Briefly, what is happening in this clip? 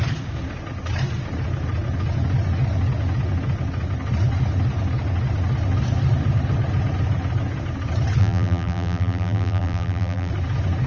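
Nissan Diesel 10PD1 V10 bus diesel engine running out of its vehicle on a test.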